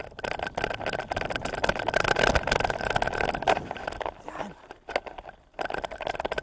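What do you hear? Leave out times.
Riding a bicycle on a gravel trail.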